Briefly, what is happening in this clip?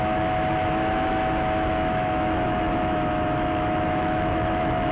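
Small quadcopter drone's electric motors and propellers whining, recorded by the drone's own onboard camera: two close steady tones over a loud rushing noise from the props.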